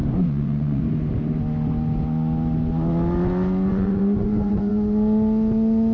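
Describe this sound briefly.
2005 Yamaha YZF-R1's inline-four engine through straight-piped exhaust, ridden at freeway speed.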